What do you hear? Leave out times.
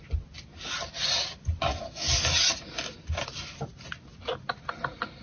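Paper card frames being slid and handled on a plastic cutting mat.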